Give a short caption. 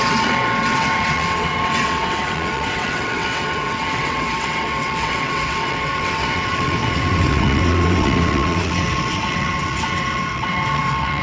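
Passenger train passing a level crossing close by.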